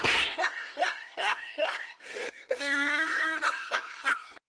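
A short, sharp smack about a quarter second in, then a person laughing hard in repeated bursts. The sound cuts off just before the end.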